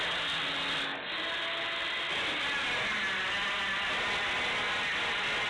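ATV engine running steadily and loud, with a brief dip in the sound about a second in.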